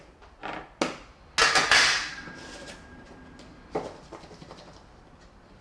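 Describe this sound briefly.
A metal wire rack set down into a metal baking pan: a run of clatters and knocks.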